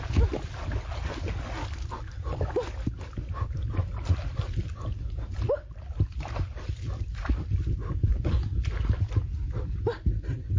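Hands splashing and sloshing in shallow muddy water while digging in mangrove mud, in many short irregular splashes, with a few brief voice-like calls now and then.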